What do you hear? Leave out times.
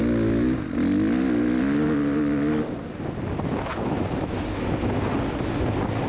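Dirt bike engine heard from on board, revving up and climbing in pitch through the gears again and again, dropping away briefly several times as the throttle is rolled off. Wind buffets the microphone throughout.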